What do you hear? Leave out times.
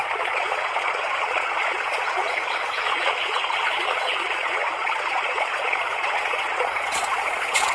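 Steady running-water sound like a flowing stream, with several short hissing spritzes from a spray bottle misting the tank.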